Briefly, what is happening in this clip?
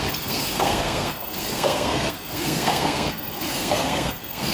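Paper cup machine running in line with a double-wall sleeve machine.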